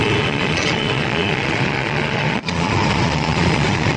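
Steady roadside street noise with traffic running, dipping briefly about two and a half seconds in.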